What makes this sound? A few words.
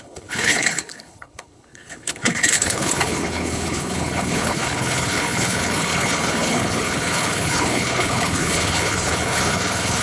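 boat engine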